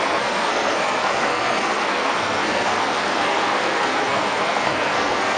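Steady rushing of a flood-swollen creek overflowing its banks, a constant even roar of fast-moving water.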